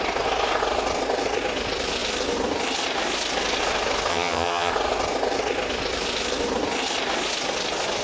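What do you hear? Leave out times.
Recorded sound of a steam locomotive running with its train.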